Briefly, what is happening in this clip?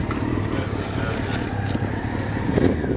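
Indistinct voices over a steady low hum.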